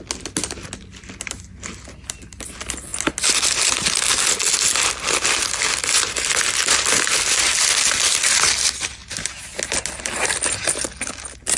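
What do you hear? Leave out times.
A leather handbag being handled.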